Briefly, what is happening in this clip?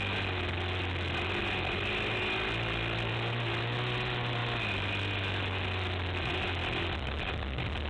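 Suzuki LT-Z400 quad's single-cylinder four-stroke engine, loud and close to the camera, ridden hard with the revs rising and falling again and again.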